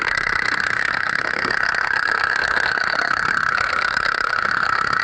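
Tin pop-pop (putt-putt) toy steam boat running, a fast steady putt-putt rattle from its boiler. The boiler is heated by a cotton wick burning cooking oil.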